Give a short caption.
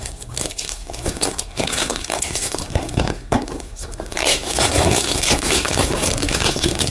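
Cellophane shrink-wrap being picked at and torn off a plastic Blu-ray case, crinkling and tearing.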